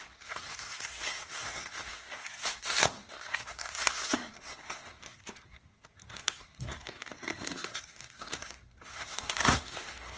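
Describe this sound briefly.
Plastic bubble wrap around a parcel crinkling and rustling as it is handled and unwrapped by hand: an uneven stream of sharp crackles with a couple of short pauses.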